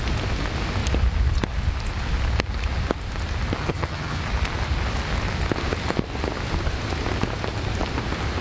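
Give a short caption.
Heavy rain falling steadily on a wet campsite.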